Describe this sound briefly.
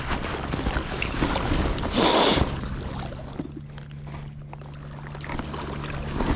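Outdoor wind and water noise.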